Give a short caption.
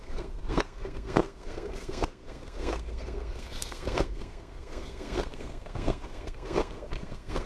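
Crunching and chewing of a crisp, layered refrozen shaved-ice cake between the teeth: a dense, uneven run of sharp crackles and crunches.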